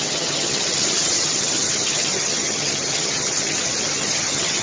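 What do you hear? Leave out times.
Heavy rain pouring steadily onto dense garden foliage, a loud, even hiss.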